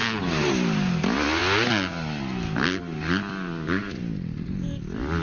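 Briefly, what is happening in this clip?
Motocross bike's four-stroke single-cylinder engine revving up and down over and over as the rider goes on and off the throttle.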